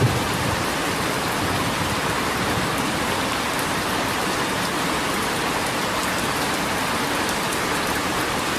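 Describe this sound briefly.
Steady rain falling, with thunder rumbling low.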